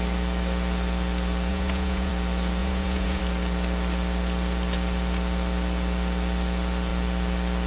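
Steady electrical mains hum, a low buzz made of several even tones, with a faint hiss over it.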